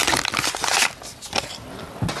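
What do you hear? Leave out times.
Foil wrapper of a hockey card pack crinkling and tearing as it is ripped open by hand.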